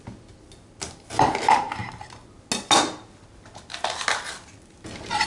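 Kitchen food-prep sounds on a wooden cutting board: a handful of separate, irregular knocks and clatters of food and utensils, the loudest a little after a second and around two and a half seconds in.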